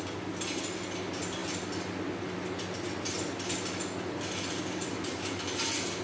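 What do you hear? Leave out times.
Steady low machine hum, with a few faint scrapes as a knife works meat off a hanging mutton carcass.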